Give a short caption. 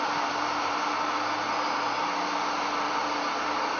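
RC scale New Holland WE210 wheeled excavator running, a steady mechanical hum and whine with a constant low tone throughout.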